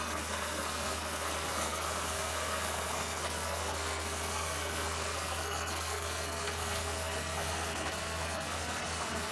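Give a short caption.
Crawler bulldozer's diesel engine running steadily with a deep hum as it pushes a load of dirt and gravel.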